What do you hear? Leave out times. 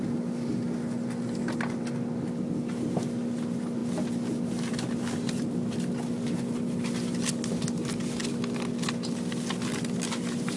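Cabin noise inside an ICE high-speed train as it runs along the line: a steady low hum with a held drone, and scattered faint clicks and ticks.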